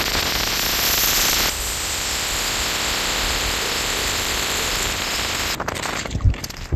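Ion G2 electric ice auger boring through lake ice: a steady grinding hiss that cuts off suddenly about five and a half seconds in, followed by a couple of low thumps.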